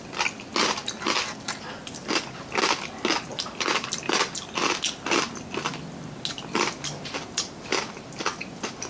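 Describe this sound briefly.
Close-up chewing of crispy lechon kawali (deep-fried pork belly with crackling skin).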